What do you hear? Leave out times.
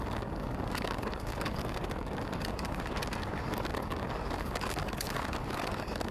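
Mountain bike rolling over a gravel and dirt trail, heard from a handlebar-mounted camera: a steady rumble of wind and tyre noise with frequent rattles and knocks from the bike over stones and bumps.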